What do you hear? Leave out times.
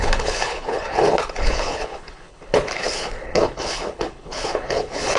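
Scissors snipping through a sheet of drawing paper to cut out a template, with the paper rustling.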